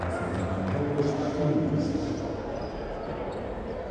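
A basketball being dribbled on a hardwood court, short sharp bounces over a steady background of crowd voices.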